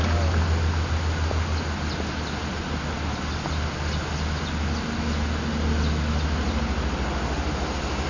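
A steady low rumble with a few faint, scattered clicks from the cadets' rifles as they are moved through silent drill positions.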